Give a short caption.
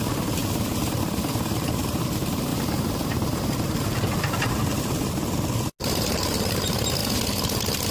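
Engine-driven concrete mixer running steadily with a dense mechanical rattle.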